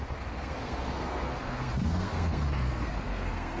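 Road traffic on a town street: a steady low rumble of vehicles, with a motor vehicle's engine passing close and loudest about two seconds in.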